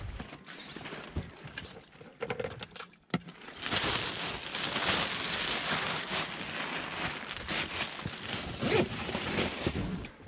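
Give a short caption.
Handling noise of a red plastic petrol tank and its fuel line: long spells of rattling, clicking and scraping with a few sharp knocks.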